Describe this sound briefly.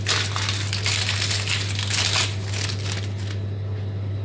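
Thin plastic film crinkling and tearing as individually wrapped cheddar cheese slices are peeled open, in two spells of rustling with a single click between them, over a steady low hum.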